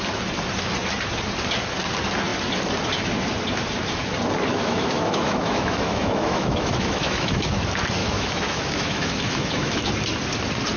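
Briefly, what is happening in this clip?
Hail and heavy rain pelting the ground and surrounding surfaces: a steady downpour hiss dotted with many sharp ticks of hailstones striking.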